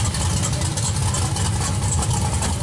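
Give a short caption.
Chevrolet Chevelle SS V8 idling steadily, heard from close behind at its exhaust.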